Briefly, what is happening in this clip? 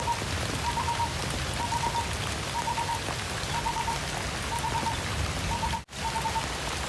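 Heavy rain falling steadily on leaves.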